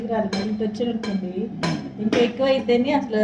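Steel spoon clinking and scraping against a steel plate during a meal: several sharp clinks, the loudest about one and a half seconds in.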